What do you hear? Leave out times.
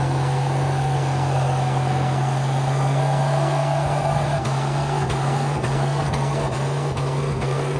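Dodge Ram 1500 pickup doing a burnout with its rear tires spinning on a trailer's metal fender: the engine is revved up hard and held at high revs, its pitch creeping slowly higher.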